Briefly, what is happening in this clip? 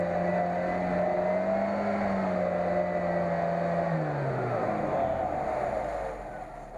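Lada Niva (VAZ-2121) engine revving under load as the 4x4 pushes through deep mud.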